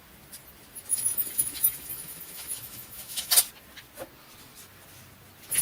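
Paper washi stickers rustling and crinkling as they are handled, peeled off and laid on a notebook page: scattered faint rustles and ticks, with sharper crackles a little past halfway and near the end.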